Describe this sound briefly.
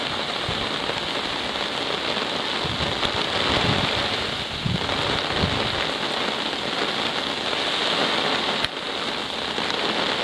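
Steady rain falling, an even hiss of drops on the surface, with occasional low gusts of wind buffeting the microphone.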